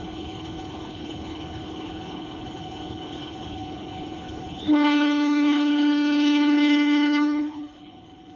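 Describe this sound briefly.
Steady electrical hum from a standing EMU local train.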